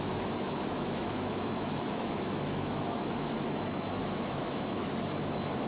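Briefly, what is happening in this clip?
2D snack pellet extrusion production line running: a loud, steady machine drone from its motors, with a low hum and a thin steady high-pitched whine.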